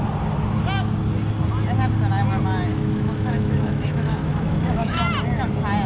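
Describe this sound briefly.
Distant shouts and calls from youth soccer players on the field, over a steady low mechanical hum that shifts pitch in steps a few times.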